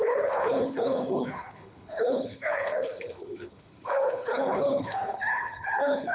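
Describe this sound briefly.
Dogs barking in a shelter kennel.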